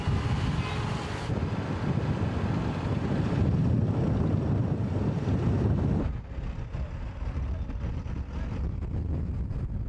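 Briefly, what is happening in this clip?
Armoured patrol vehicles driving: engine and road noise with wind buffeting the microphone, broken by several abrupt cuts between shots.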